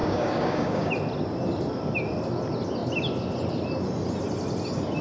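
Outdoor garden ambience: a steady background hiss with a bird repeating a short, falling chirp about once a second, and faint high ticks alongside.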